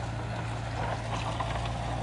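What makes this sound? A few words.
diesel engine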